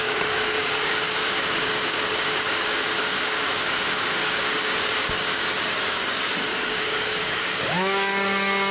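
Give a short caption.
Dust extraction running with a steady hiss.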